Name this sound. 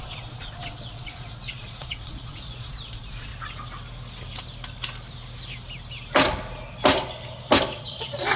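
hammer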